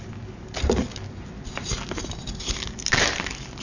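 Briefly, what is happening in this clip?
Blocks of dyed gym chalk being crushed and crumbled by hand into powder: soft, grainy crunching, broken by several sharp cracks as pieces snap apart.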